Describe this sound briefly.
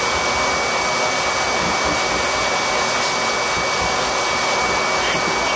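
Steady rushing blower noise with a thin high whine, running at an even level throughout.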